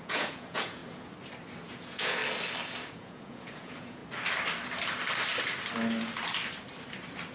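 A pen scratching on paper in a few quick strokes, then paper rustling, and about halfway through a longer spell of a sheet being handled and crumpled.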